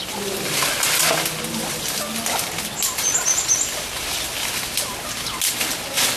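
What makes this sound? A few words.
chicken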